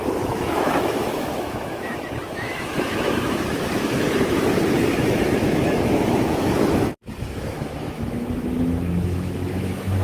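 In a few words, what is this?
ocean waves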